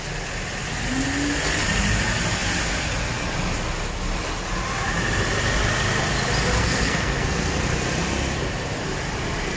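Road traffic going by: a low rumble of engine and tyre noise that grows louder about one and a half seconds in and then holds steady.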